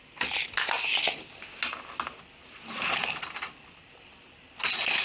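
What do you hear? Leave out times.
Steel tape measure and pine boards being handled on a wooden workbench: four bursts of clicking, rattling and scraping.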